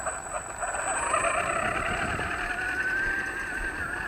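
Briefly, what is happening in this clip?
A 3D-printed RC truggy driving off, its motor and printed plastic gears whining. The whine wavers in pitch with its speed, and a thin, steady, very high tone rides above it for the first two thirds.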